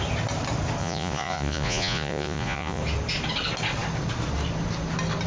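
A metal slotted spatula clinking and scraping against a steel pan and a plate as fried potato smileys are lifted out, giving several sharp clicks, the loudest about a second in, over the faint sizzle of the frying oil.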